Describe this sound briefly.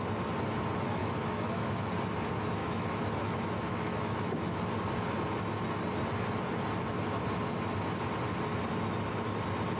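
Barge's sand-unloading machinery running: a loud, steady mechanical drone with a constant hum over dense noise that does not change.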